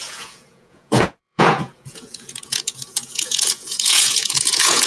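Foil trading-card pack wrapper being torn open and crinkled by hand: two sharp cracks a little over half a second in, then a busy run of crinkling and tearing that is loudest near the end.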